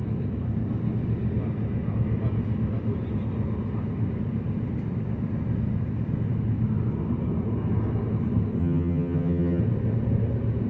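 Steady low rumble of a moving train heard from inside the passenger carriage, as it runs along the track at an even pace.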